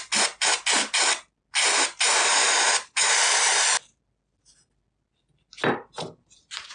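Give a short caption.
Brush scrubbing an old steel chopper blade with fast back-and-forth strokes. It comes in several short bursts broken by sudden silences.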